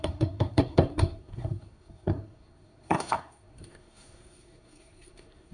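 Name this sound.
mixer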